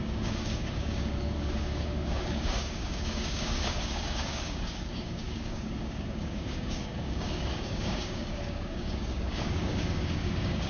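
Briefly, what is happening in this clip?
Interior ride noise of a Scania OmniCity city bus underway: a steady low rumble of engine and road, with a faint whine that rises and falls and occasional rattles and knocks from the body and fittings.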